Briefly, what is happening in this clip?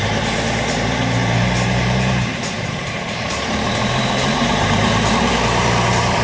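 Diesel semi truck pulling a grain hopper trailer moves off, its engine revving and easing off several times.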